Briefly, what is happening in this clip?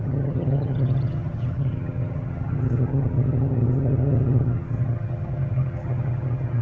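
Steady low drone of the Cessna Citation CJ3's twin Williams FJ44 turbofan engines running before the take-off roll, with a few faint steady tones above the drone.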